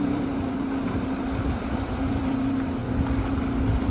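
Jet ski engine running at low speed as the craft moves across the water, a steady hum that holds one pitch, with wind rumbling on the microphone.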